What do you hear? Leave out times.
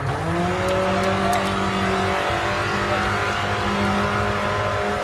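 Engine of a small off-road 4x4 revving hard as it climbs a muddy, rutted slope.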